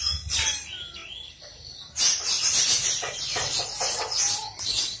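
Small birds chirping in the background, with short separate chirps at first and then a louder, dense chatter from about two seconds in.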